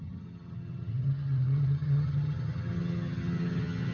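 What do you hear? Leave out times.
Rotax 582 two-stroke engine and three-blade propeller of a Spectrum Beaver RX 550 ultralight opening up from idle to full takeoff power.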